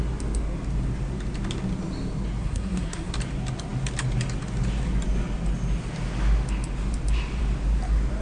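Typing on a computer keyboard: a short, uneven run of keystrokes, then a few more clicks later on, over a steady low hum.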